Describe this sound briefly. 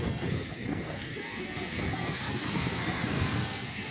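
Small sea waves breaking and washing over sand at the water's edge, with wind buffeting the phone's microphone in an uneven low rumble.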